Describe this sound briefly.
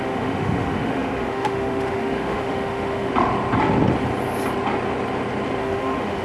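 Railway maintenance motor car's engine idling with a steady hum, with a few scattered knocks and clanks from the work.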